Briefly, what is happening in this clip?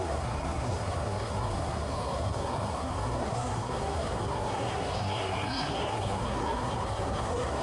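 Outdoor background of a steady low rumble.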